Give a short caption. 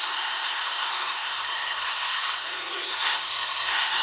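Corded power saw cutting through a corrugated plastic septic tank riser.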